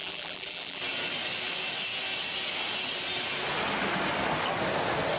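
LZ-1500L open dual-shaft mixer running: the anchor agitator and high-speed disperser churning liquid in its stainless steel vessel, a steady loud rushing machine noise. About four seconds in the churning swells fuller and louder for a second or two, then settles back.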